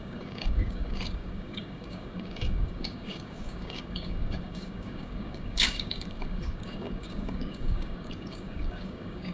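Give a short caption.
A person eating chicken by hand, close to the microphone.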